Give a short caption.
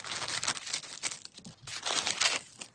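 Thin plastic mailer bag being cut open with scissors and crinkling as it is handled, in several short, irregular rustles.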